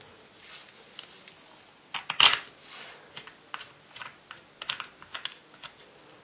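Hard plastic clicks and rattles of a Sony action camera in its frame being fitted onto a head-strap mount, with one loud snap about two and a half seconds in and a run of lighter clicks after it.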